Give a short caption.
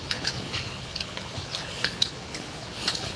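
Close mukbang eating noises from extra-spicy instant noodles: wet slurps, chewing and lip smacks with many short clicks, and breathy sucked-in air between mouthfuls.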